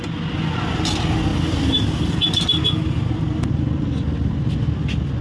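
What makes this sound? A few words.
vehicle engine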